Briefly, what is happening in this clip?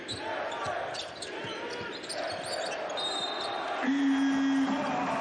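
Live basketball game sound: a ball dribbling on the court amid crowd noise and voices.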